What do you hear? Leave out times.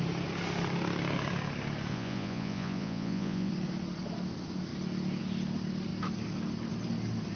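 A distant engine running with a steady low hum that slowly fades away, under a thin, steady high-pitched whine.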